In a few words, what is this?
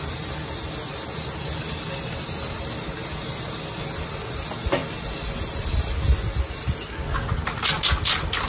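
spray can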